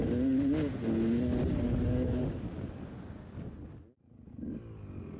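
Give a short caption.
Enduro dirt bike engine revving up and down in quick bursts.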